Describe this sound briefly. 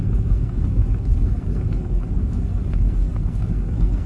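Steady low rumble of a vehicle driving on a snow-covered road, heard from inside the cabin: engine and tyre road noise, with faint scattered ticks.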